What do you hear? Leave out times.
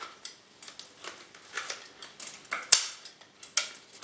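A leather shoe upper is worked over a last with metal lasting pliers: rubbing and scraping with many sharp clicks and three louder knocks.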